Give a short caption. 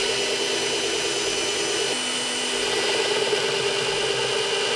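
Bosch benchtop drill press running, its Forstner bit boring into plywood.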